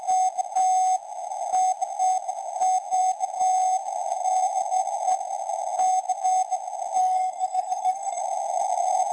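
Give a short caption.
Morse code from a Skanti Marinetta lifeboat emergency transmitter received on shortwave: a single steady-pitched tone keyed on and off in short dashes, inside a narrow band of receiver hiss.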